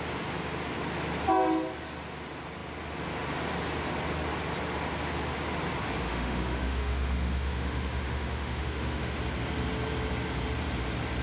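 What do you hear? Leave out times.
Passenger train departing.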